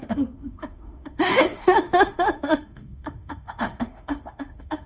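A woman laughing hard: a run of loud bursts of laughter that breaks into shorter, fainter laughs in the second half.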